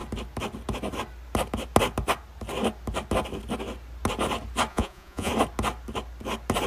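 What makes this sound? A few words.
pen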